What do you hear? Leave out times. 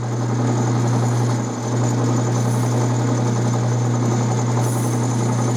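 12-inch Atlas metal lathe running with a steady, strong low motor hum and a broad mechanical whirr, turning a brass flywheel while a pointed tool scribes circles into its face.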